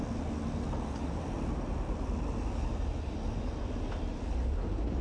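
Steady low rumble from riding a mountain bike along a city street: wind buffeting the microphone and tyre noise, with car traffic around.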